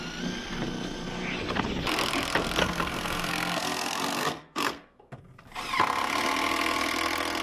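Cordless drill/driver running in spells as screws are driven into plywood subfloor panels. It stops briefly about four and a half seconds in, then starts again.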